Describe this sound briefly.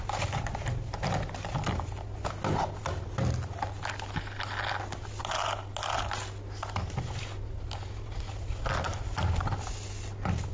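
Hard plastic toy trains being handled and set down.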